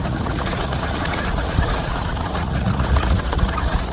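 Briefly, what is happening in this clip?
Steady rushing noise of wind on the microphone, heavy in the low rumble, with water at the lake's edge.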